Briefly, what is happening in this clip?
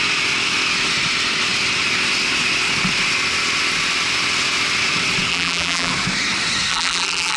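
Rental go-kart engine running hard, its pitch slowly rising and falling with the throttle under a steady rushing noise.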